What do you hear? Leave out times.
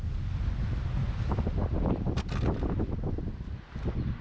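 Wind buffeting the camera's microphone: a loud, uneven rumble rising and falling in gusts.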